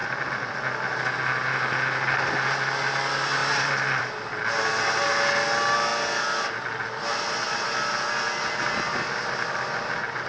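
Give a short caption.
Hyundai Accent rally car's engine running hard under load, heard inside the stripped cabin, its note rising and falling as the car is driven and shifted.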